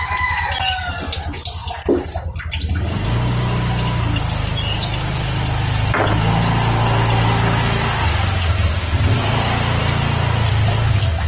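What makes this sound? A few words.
rooster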